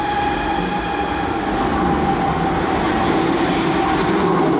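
Lausanne M1 light-metro train approaching through the tunnel into the station, its electric traction whine and wheel rumble growing steadily louder.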